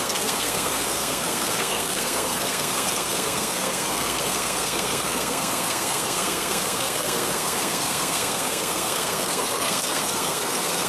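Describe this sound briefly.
A steady, even hiss like heavy rain or rushing water, with faint scattered ticks.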